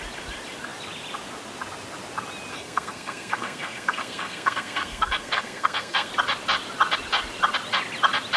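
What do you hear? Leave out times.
A partridge calling.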